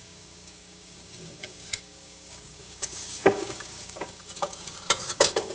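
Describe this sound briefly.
Metal clinks and knocks as a compressed coil spring, held in a spring compressor, is worked loose and lifted out of a GM double A-arm front suspension.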